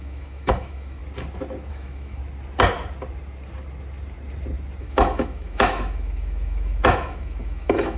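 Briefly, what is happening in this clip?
Kitchen knife dicing eggplant on a wooden cutting board.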